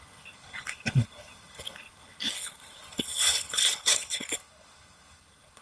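A few brief rustles and knocks close to the microphone: two low thumps about half a second in, then a cluster of rustling near the end with one sharp click, the loudest sound. A faint steady high insect drone sits underneath.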